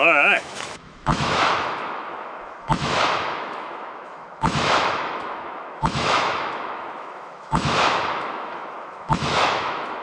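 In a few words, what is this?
pistol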